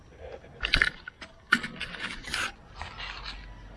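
A few short, scattered scrapes and knocks from a bike being parked and moved away from on foot.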